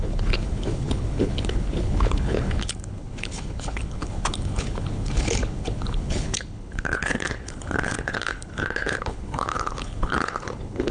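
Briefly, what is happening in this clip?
Close-miked biting and chewing of hard, crunchy white sticks.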